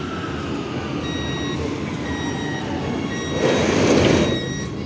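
A metro train's door warning beeper, here a Siemens Inspiro's, sounding a series of high beeps, with a loud rushing noise partway through, about three and a half seconds in.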